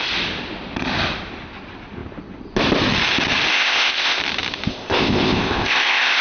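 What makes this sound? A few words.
fireworks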